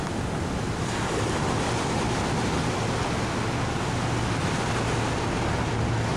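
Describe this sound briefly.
Ocean surf: small waves breaking and washing up a sandy beach in a steady wash that swells several times as sets come in.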